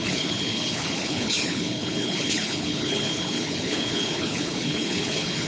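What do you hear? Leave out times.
Automated steel-mesh reinforcement handling line for AAC panels running: gantry manipulators and a chain conveyor give a steady machine hum with a thin high whine.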